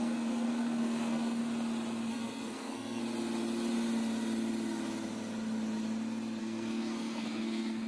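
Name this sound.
truck engine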